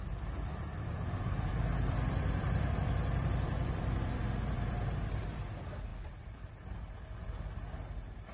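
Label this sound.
dump truck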